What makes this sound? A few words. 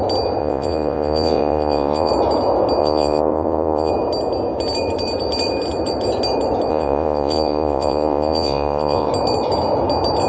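chimes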